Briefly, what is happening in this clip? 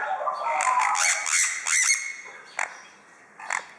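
Sun conures screeching.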